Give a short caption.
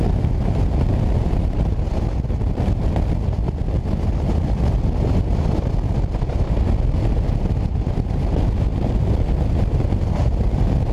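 Steady wind rush on the microphone of a motorcycle riding at highway speed, with engine and road noise underneath.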